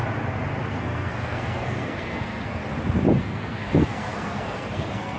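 Steady outdoor background noise with a low hum, and two short low bumps on the microphone about three and four seconds in.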